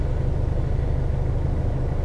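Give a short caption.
Steady low background hum.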